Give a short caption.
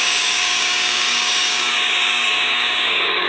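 Osterizer 10-speed blender motor switched on.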